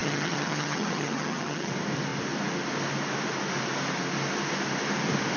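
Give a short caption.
Steady outdoor rushing noise of wind and river water, with a low, even hum underneath.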